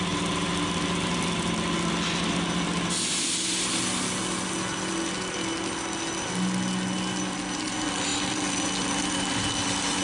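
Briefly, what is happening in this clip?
BOPP film folding machine with air feeding running: a steady motor hum under loud hissing bursts of air.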